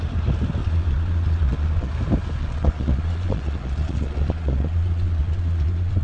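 1949 Euclid rock truck's engine running steadily as the loaded truck drives off, a low drone with wind buffeting the microphone.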